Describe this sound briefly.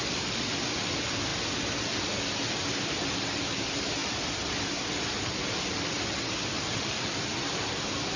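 Streams of stormwater pouring through a leaking subway station ceiling and splashing onto the tracks: a steady rushing of falling water.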